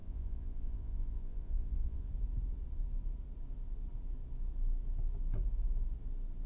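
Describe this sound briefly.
Seal-carving knife cutting into a small stone seal held in a carving vise.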